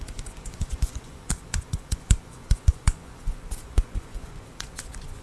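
Fingernails tapping and clicking against each other close to a microphone: irregular sharp clicks with soft thumps, densest in the middle.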